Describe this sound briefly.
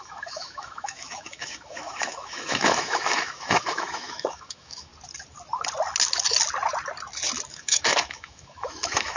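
Irregular clicks, scrapes and rustles on stony ground as a landed barramundi is handled with a metal lip-grip tool, with small waves lapping at the shore.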